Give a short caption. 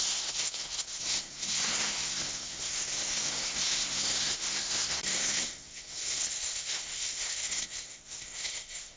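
Dry fallen leaves rustling and crunching as they are handled and moved about, coming and going unevenly.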